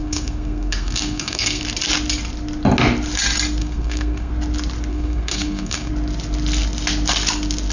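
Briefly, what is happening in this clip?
A plastic courier mailer bag and bubble wrap being handled and opened by hand: irregular crinkling and rustling, with frequent sharp clicks, over a faint steady hum.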